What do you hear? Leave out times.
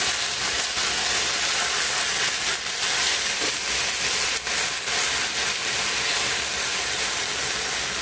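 Pot of cabbage, carrot and shimeji mushrooms cooking on the stove.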